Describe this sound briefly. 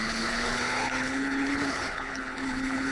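50cc two-stroke motorcycle engine fitted with a Metrakit Pro Race expansion exhaust, under way, its revs climbing and dropping several times.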